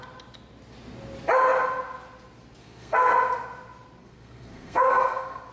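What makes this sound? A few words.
dog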